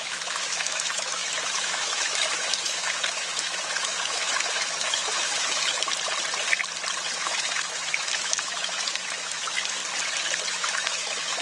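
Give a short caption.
Steady running water, a stream trickling and flowing without a break, used as the masking sound of a subliminal track.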